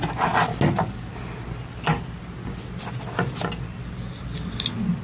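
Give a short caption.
Small plastic toy figures and salon furniture being handled and set down: scattered light clicks and taps.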